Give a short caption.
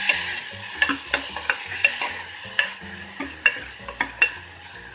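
Sliced onions, green chillies and ginger-garlic paste sizzling in hot oil in an aluminium pressure cooker, stirred with a metal spoon that scrapes and clinks against the pot.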